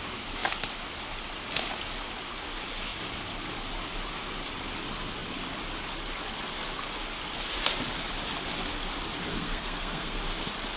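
Forest stream running steadily, with a few sharp snaps about half a second in, about one and a half seconds in, and again about seven and a half seconds in.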